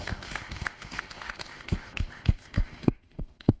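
An audience clapping: a scatter of irregular hand claps that thins out and stops about three seconds in.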